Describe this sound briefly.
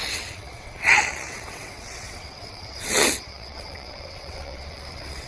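A man's breathing.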